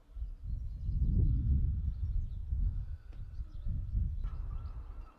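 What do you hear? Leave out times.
Outdoor ambience: low rumbling wind noise on the microphone, with faint chirps of birds or insects.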